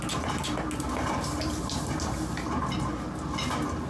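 Ceiling fan running with a faint steady low hum, with scattered small clicks and taps of handling.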